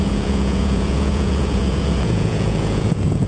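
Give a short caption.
Stampe SV4 biplane's inverted four-cylinder Renault engine and propeller running in flight, heard from the open cockpit with rushing wind.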